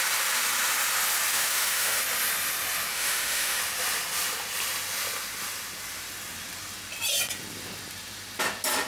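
Kadhi batter of buttermilk and gram flour poured into a kadai of hot ghee and oil tempered with whole spices. It gives a loud hiss and sizzle that fades away over several seconds. A few short clinks come near the end.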